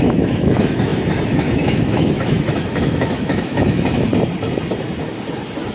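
Meitetsu Nagoya Main Line electric train running along the platform: a steady rumble of wheels on rails with scattered knocks, easing slightly near the end.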